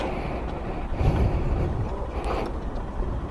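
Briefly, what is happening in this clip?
Honda learner motorcycle running at low speed, its engine a low steady rumble.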